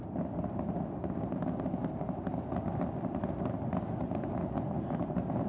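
Aerial fireworks going off in a continuous barrage: a dense, steady rumble of shell bursts with many sharp crackling pops throughout.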